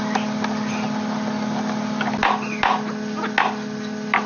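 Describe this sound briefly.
Workshop sounds: a steady hum.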